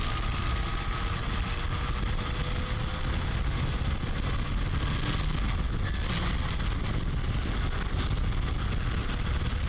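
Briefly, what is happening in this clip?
Heavy wind noise buffeting a suction-cup-mounted camera in the open cockpit of an '84 Royale S2 sports racer at racing speed, with the engine fainter beneath it, its pitch climbing and falling with the revs.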